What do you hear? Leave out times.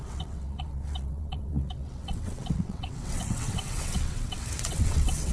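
Low, steady rumble of a car's engine and road noise heard from inside the cabin as it moves slowly.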